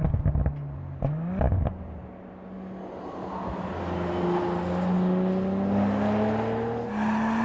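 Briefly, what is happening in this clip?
Audi RS 4 Avant's biturbo V6 under hard acceleration on a track, rising in pitch and dropping back at each upshift.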